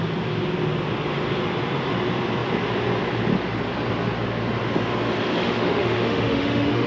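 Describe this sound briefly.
Aventon Adventure e-bike in motion: a steady rush of wind and tyre noise, with a low hum that slowly drifts up and down in pitch.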